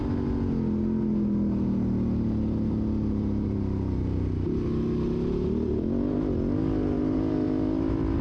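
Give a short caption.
Honda Transalp XL750's parallel-twin engine, breathing through a Mivv Dakar exhaust with Arrow decat pipe, under way off-road with the revs rising and falling continuously.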